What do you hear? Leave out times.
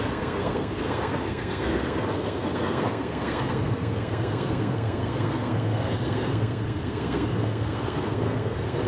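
Freight train of container flat wagons rolling steadily across a bridge overhead, with loud continuous wheel and rail noise from the passing wagons.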